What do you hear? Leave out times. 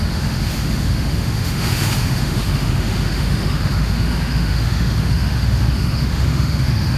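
Steady high-pitched insect trill, pulsing slightly, over a steady low rumble.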